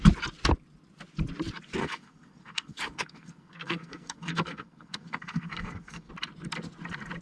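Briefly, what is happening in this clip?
Hand assembly of tennis ball machine parts: irregular clicks, clinks and knocks of the parts and hand tools being handled on the workbench.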